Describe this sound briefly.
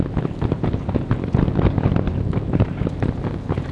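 Fireworks display: a rapid, continuous series of bangs and crackles, over a steady low hum.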